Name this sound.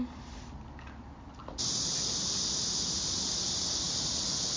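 cicada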